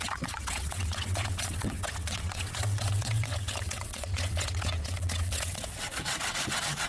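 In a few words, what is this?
scraping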